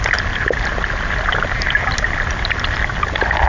Perunque Creek, Quail Ridge Park, Wentzville, Missouri, USA - Perunque Creek Hydrophone
I dropped a hydrophone into a deep pool in front of a rootwad hoping to record some critters hanging out in the eddy. The hydrophone attracted a lot of fish including one who kept attacking the mic. The fish eventually expressed his displeasure to the intrusion which can be heard at around 54 seconds.
Missouri, United States, 19 June, 09:32